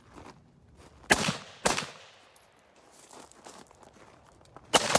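AR-15 rifle shots: two shots about half a second apart, then another near the end, each a sharp crack with a short echo. Footsteps on gravel between the shots.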